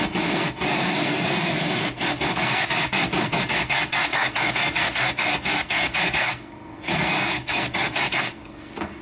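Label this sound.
air blow gun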